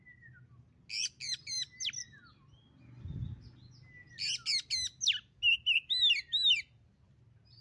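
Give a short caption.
Oriental magpie-robin singing.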